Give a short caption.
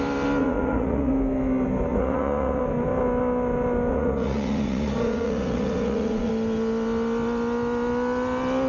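Kawasaki ZX-25R's 250cc inline-four engine at racing speed, with wind rushing at the microphone. It holds a steady pitch.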